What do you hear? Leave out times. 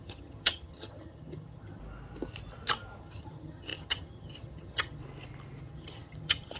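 A person biting into and chewing a firm green plum.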